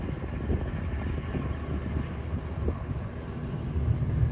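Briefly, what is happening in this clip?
A towboat's diesel engines drone low and steady across the water.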